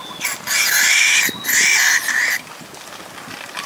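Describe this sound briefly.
Butane gas hissing from the canister of a portable mini gas stove as the canister is pushed in and pulled out of its fitting.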